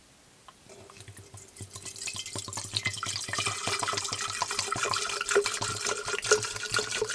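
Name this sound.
liquid pouring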